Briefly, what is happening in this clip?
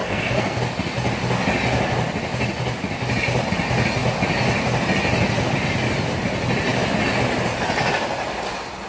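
WAP-7 electric locomotive blowing its multi-tone horn as it approaches at speed.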